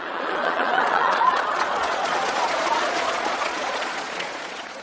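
Studio audience laughing and applauding in response to a stand-up punchline, swelling within the first second and fading away near the end.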